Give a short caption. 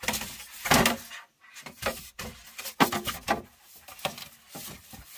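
Wood being handled and worked by hand.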